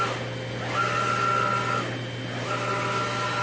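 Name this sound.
printer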